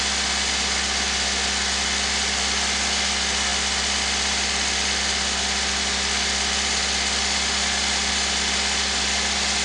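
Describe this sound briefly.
VAZ-2109 four-cylinder petrol engine heard from inside its own engine bay, running steadily at idle while it warms up, with an even hum and no change in revs.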